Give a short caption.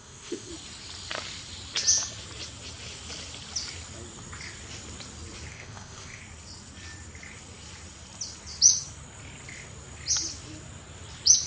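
Birds chirping in the forest: an irregular series of short, sharp, high chirps, each falling quickly in pitch, over a steady high insect drone.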